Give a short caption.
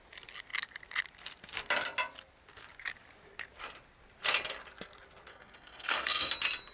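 A metal chain rattling and clinking against a galvanised steel field gate as it is unfastened from the wooden gatepost, with clanks from the gate. The rattles come in bursts, and the sharper hits leave a short metallic ring.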